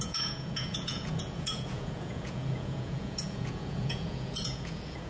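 A metal fork clinking lightly against a glass bowl of raw eggs, in a scattered series of irregular taps, as the fork twists through the eggs to pick out the stringy chalazae.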